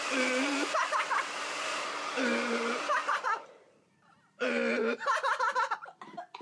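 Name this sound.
hair dryer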